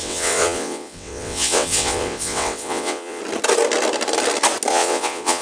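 Beyblade Burst spinning tops whirring and scraping across the floor of a plastic Beyblade stadium, with repeated sharp clicks as they hit each other and the walls.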